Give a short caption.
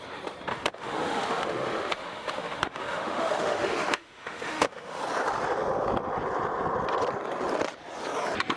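Skateboard wheels rolling on smooth skatepark concrete.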